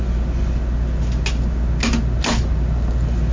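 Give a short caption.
Trading cards and rigid plastic card holders being handled and set down on a table.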